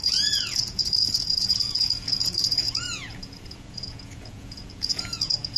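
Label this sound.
cat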